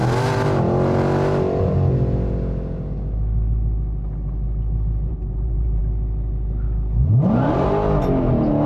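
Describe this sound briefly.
Dodge Demon 170's supercharged 6.2-litre Hemi V8 accelerating hard in repeated surges, the revs climbing and dropping through gear changes.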